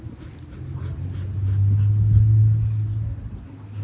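A dog making a long, low grumbling vocalization that builds about a second in and sets in again near the end.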